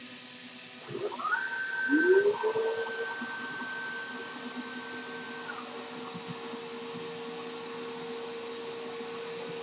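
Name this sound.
CNC router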